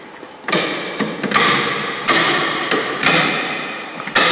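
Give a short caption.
Metal parts of a tow-ball bike carrier knocked while it is fitted.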